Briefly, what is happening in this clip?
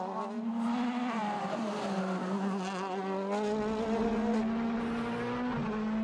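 Rally car engine revving hard on a stage.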